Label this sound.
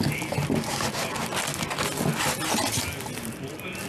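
plastic wrapper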